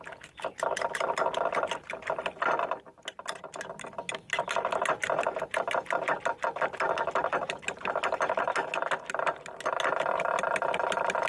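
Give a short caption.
A metal fork beating raw eggs in a ceramic bowl: rapid, steady clinking of the tines against the bowl.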